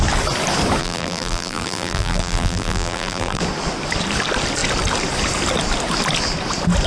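Seawater sloshing and lapping around an action camera held at the surface by a swimmer, with crackles and low, muffled surges as small waves wash over the microphone, three of them louder: at the start, about two seconds in, and about six and a half seconds in.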